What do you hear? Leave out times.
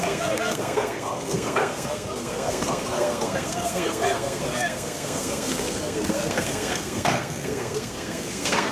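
Steady rain falling with a patter, under scattered voices of players and spectators calling out through the whole stretch.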